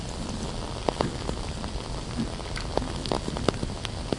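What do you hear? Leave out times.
Burning candle crackling: a steady hiss with irregular, sharp little crackles, about ten of them, scattered through it.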